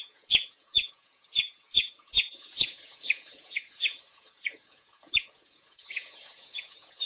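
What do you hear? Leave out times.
River otters calling.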